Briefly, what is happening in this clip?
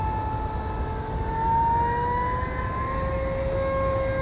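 Durafly EFX Racer electric RC plane flying past, its motor and propeller making a high, steady whine.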